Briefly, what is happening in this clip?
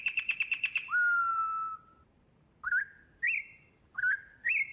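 Campo troupial (corrupião) singing: clear whistled notes, some held steady and some slurring up and down, broken by a few loud harsh rasping notes and fast rattling trains of clicks.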